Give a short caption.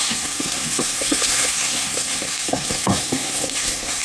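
Mushrooms sizzling in hot oil in a non-stick electric frying pan, with clicks and taps as rubber tongs turn them over.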